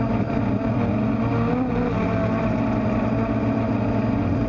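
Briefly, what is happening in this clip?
DJI Phantom quadcopter's motors and propellers buzzing steadily in flight, several pitches that drift slightly up and down, heard close up from the camera carried on the drone.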